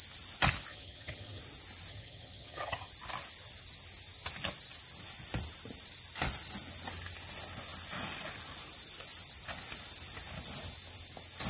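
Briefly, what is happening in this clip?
Steady, high-pitched buzz of an insect chorus in the forest, with a few sharp snaps and light rustling of someone moving through the undergrowth.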